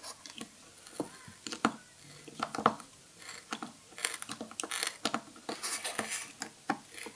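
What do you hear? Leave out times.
Screwdriver tip of an old Soviet pocket knife turning a wood screw into a small wooden block.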